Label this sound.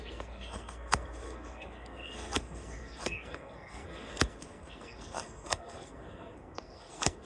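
knife scraping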